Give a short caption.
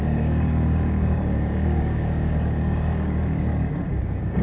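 ATV engine running at a steady throttle while driving.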